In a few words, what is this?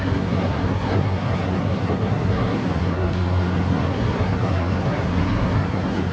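jackhammer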